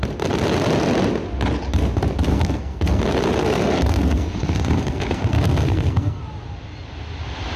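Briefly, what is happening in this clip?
Dense barrage of aerial fireworks shells bursting, with overlapping booms and sharp cracks.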